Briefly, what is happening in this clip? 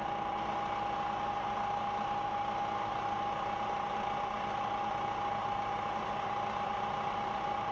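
Bridgeport Series 1 variable-speed milling machine running.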